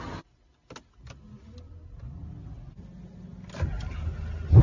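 A couple of sharp clicks from a car's start button, then a faint low engine hum as the engine comes to life. Near the end a Ferrari engine starts with a sudden loud flare of revs and settles into a steady low idle.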